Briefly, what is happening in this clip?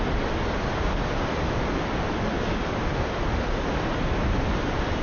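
Steady wash of sea surf breaking on a sandy beach, with low wind rumble on the microphone.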